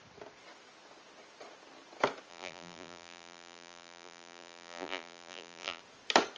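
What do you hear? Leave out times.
Packaging being opened.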